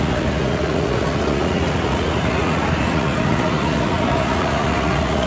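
Steady rush of cabin air conditioning inside a Boeing 747-400 during boarding, an even noise that does not change.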